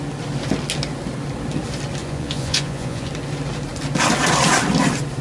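A taped cardboard box being opened by hand: a few light clicks and scratches, then about a second of tearing and rustling about four and a half seconds in, the loudest moment, as the packing tape is pulled off.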